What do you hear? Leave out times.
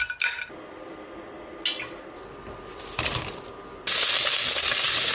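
A cleaver chopping kabocha squash on a wooden cutting board, a few sharp knocks.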